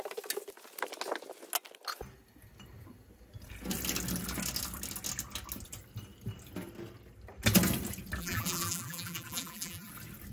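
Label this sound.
water tap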